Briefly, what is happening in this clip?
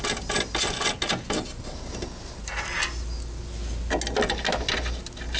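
Light metallic clicking and ticking in several short runs, from button-head bolts with flat and lock washers being fitted by hand to a steel tailgate plate.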